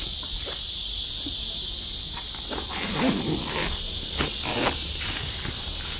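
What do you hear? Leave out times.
Steady, high-pitched chorus of summer insects, with a low rumble of wind or handling underneath.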